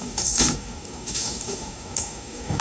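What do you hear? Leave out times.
Handling noises of a large 55-inch TV panel in plastic wrapping being lowered and laid flat on a quilted bedspread: light rustling with scattered soft knocks and a few sharp clicks.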